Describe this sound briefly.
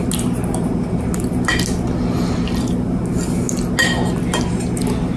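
Metal spoon scraping and clinking against a glass casserole dish, with a few sharp clinks.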